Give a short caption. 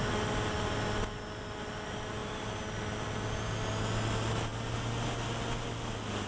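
Electric motor and propeller of a small depron FPV delta wing running in flight: a steady whine that drifts slightly in pitch with throttle over constant airflow rush.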